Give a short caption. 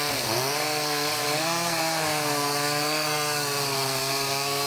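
Two-stroke chainsaw ripping a very hard log lengthwise at high revs.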